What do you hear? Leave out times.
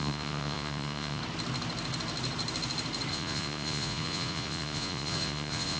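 Homemade crank-and-flywheel machine driven by small DC electric motors, running with a steady hum and a high whine.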